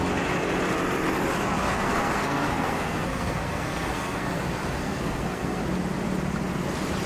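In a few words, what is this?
ocean waves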